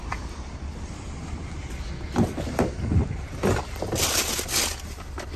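Items being handled on a van seat: a few sharp knocks and clicks, then plastic packaging and paper bags rustling as a hand rummages through them, over a steady low background rumble.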